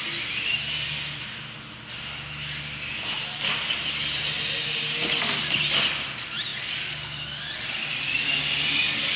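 Radio-controlled monster trucks racing on a concrete floor: electric motors whining, rising and falling in pitch with the throttle. Sharp knocks come about three and a half and five and a half seconds in as a truck lands off a ramp.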